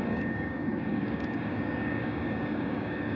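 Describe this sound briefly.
Jet engines of a McDonnell Douglas MD-87 air tanker running at taxi power.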